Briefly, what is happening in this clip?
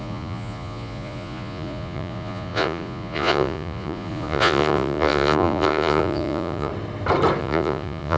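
A hydraulic excavator's diesel engine running steadily.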